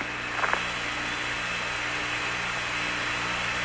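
Steady electrical hum and hiss on the open Apollo air-to-ground radio channel between transmissions, with two faint ticks about half a second in.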